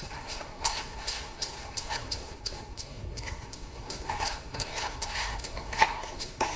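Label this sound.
spoon on plate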